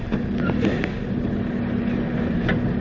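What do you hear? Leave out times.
Mack automated side-loader garbage truck running with a steady engine and hydraulic hum while its lift arm sets an emptied polybin down and retracts, with several sharp clanks of the arm and bin.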